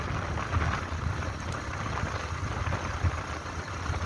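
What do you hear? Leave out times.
A vehicle's engine running steadily while on the move, with wind rushing over the microphone.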